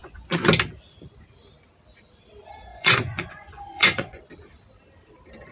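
Three short, sharp clicks and knocks of hand tools against the amplifier's circuit board and workbench while a resistor is being desoldered. There is a lighter knock under a second in, then two louder ones about a second apart.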